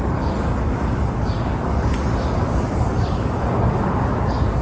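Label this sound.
outdoor ambience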